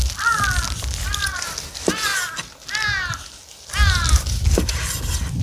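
A crow cawing about six times, each caw falling in pitch, over a low rumble, with a couple of sharp knocks near the end.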